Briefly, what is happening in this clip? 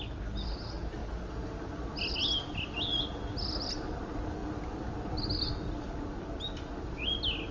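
Small birds chirping and trilling repeatedly in the trees over a steady low rumble of wind and rolling noise from the moving bicycle.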